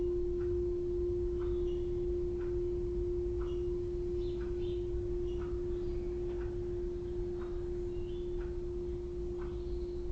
Unnamed Road, Dorchester, UK - Formal Tea Meditation Pt1
A formal tea meditation hosted by Brothers Phap Xa who facilitates and Phap Lich who prepares the tea. Guests are invited into the meditation hall with the sound of the bell, they enter in single file and bow to the two hosts. Phap Xa welcomes the guests and the ceremony begins with a short period of sitting meditation marked by three sounds of the larger bell. (Sennheiser 8020s either side of a Jecklin Disk on SD MixPre6)